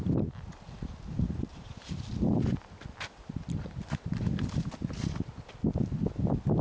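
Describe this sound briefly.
Footsteps and rustling through dry shrubs and grass, with many short irregular clicks and low thumps.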